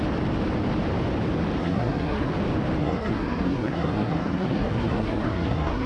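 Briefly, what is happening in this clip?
Kawasaki Z750 motorcycle under way, its engine running steadily under heavy wind rush on the microphone.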